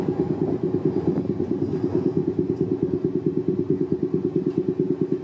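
Inside a 1928 Milanese 'Peter Witt' streetcar under way: a steady, rapidly pulsing mechanical drone, about ten beats a second, from the car's running machinery.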